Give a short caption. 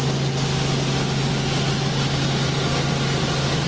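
Helicopter engine and rotor drone heard inside the cabin: a loud, steady hum with a constant low tone over a rushing noise, unchanging throughout.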